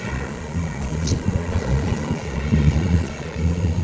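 Wind buffeting the microphone: an uneven low rumble that rises and falls throughout, with a fainter hiss above it.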